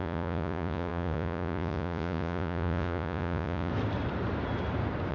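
Steady low rumble of a harbour tugboat's engine working as it pushes an aircraft carrier, heard across open water.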